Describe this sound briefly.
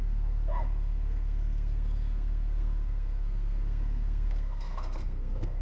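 Steady low rumble of a car on the move.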